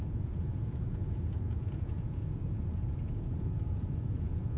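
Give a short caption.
Steady low rumble of a Boeing 787-9 airliner's cabin on final approach: engine and airflow noise heard from a passenger seat, with a faint steady whine above it.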